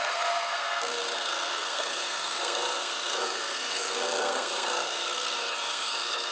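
Stationary disc sander running with a curved wooden workpiece pressed against its spinning sanding disc: a steady motor sound under the rasp of abrasive paper grinding wood.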